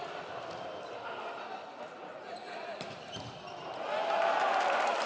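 Volleyball arena crowd voices with a few sharp thumps of the ball being struck during a rally; the crowd noise swells near the end as the point plays out.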